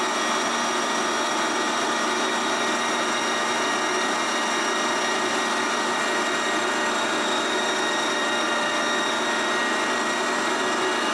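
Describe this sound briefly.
Stand mixer running steadily with its whisk attachment, beating creamed butter with icing sugar: a constant electric-motor whine with no change in speed.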